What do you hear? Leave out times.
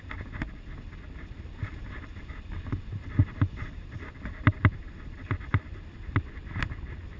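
Truck driving slowly through mud on a rain-soaked dirt road, heard from inside the cab.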